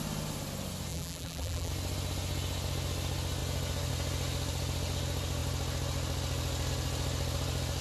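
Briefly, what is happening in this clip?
Engine of an antique circular-saw sawmill. Its pitch drops as the large blade bites into a pine log and stays low under load.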